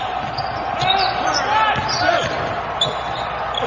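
Live basketball game sound in a mostly empty arena: the ball bouncing on the hardwood court, with voices in the background.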